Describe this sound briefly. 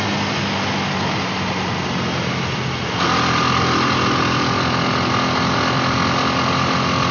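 Motorstar Z200X motorcycle engine pulling away from a stop and accelerating through the gears.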